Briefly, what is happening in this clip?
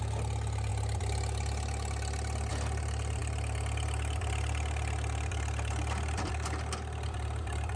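Farmall H tractor's four-cylinder gasoline engine running steadily at low speed with a deep, even note.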